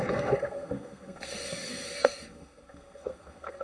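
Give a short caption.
Abstract soundscape: a steady hum under slow swells of rushing noise.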